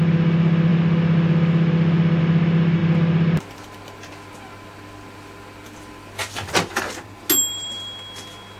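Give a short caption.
Microwave oven running, a steady electrical hum.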